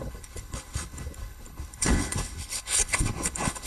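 A rag wiping spilled gear oil off a manual transmission case: faint rubbing and small scattered clicks, with one sharp knock about two seconds in and a lighter one a second later.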